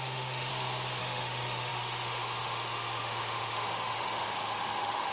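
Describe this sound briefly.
Electrolux washing machine's inverter motor, driven by a frequency converter at high frequency, spinning fast: a steady hum and whine over a whooshing rush of air.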